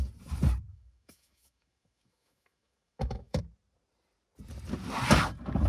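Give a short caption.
Gear being shifted and lifted out of a car's cargo area: thuds, bumps and rustling in about five separate bursts.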